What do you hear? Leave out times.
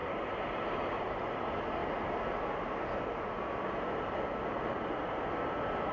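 Airbus A380's four Engine Alliance GP7200 turbofans on approach, a steady loud jet rumble with faint whining tones.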